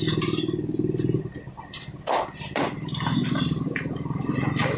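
Yamaha motorcycle engine idling with a low, even purr that fades briefly in the middle. Two sharp metallic clicks come about half a second apart near the middle.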